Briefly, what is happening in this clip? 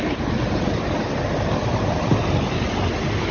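A vehicle engine running steadily at a ford, under a steady rushing noise.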